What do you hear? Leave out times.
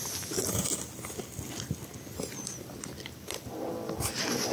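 Newborn kittens suckling at their mother cat's teats: irregular smacking and clicking of nursing mouths.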